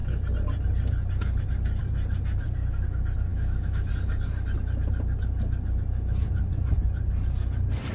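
Boston terrier dogs panting rapidly over the steady low hum of the vehicle's engine, heard inside the cabin. The sound changes a little before the end.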